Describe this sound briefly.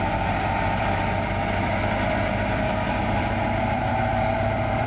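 Massey Ferguson 385 diesel tractor running steadily under load, driving a straw reaper that cuts wheat stubble and blows chopped straw into a trailer. A steady, even whine from the machinery rides over the engine's drone.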